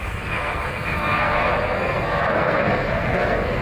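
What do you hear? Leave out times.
Airliner's jet engines at takeoff thrust as the plane departs and climbs away.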